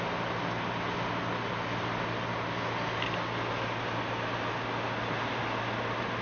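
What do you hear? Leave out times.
Steady road and engine noise inside a car cruising at motorway speed, with a constant low hum under an even rush of tyre and wind noise.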